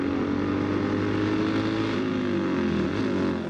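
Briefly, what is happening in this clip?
Racing motorcycle engines revving hard as the bikes pass, their pitch climbing and dropping through gear changes. The sound jumps abruptly several times, at the film's cuts.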